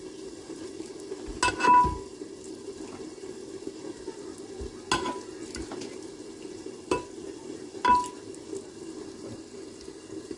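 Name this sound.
frying pan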